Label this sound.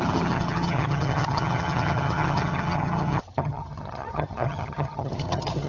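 ATV engine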